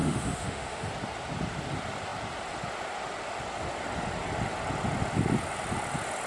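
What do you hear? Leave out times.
EP2D electric multiple unit approaching from a distance: a steady running noise that grows slowly louder. Irregular low gusts of wind buffet the microphone and are the loudest moments.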